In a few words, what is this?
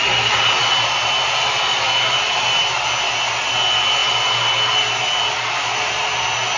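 hair dryer brush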